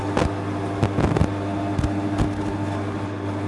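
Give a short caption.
Maksindo MKS-0.5 electric coconut-milk and fruit press (2200 W) running steadily while pressing grated coconut: a low motor hum with a few steady tones above it, and scattered light clicks and knocks.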